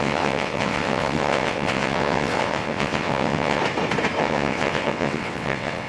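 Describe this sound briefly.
Unpowered Alstom X'Trapolis Mega electric commuter sets being hauled past, their steel wheels rolling on the rails with many quick clicks. The sound is steady and loud.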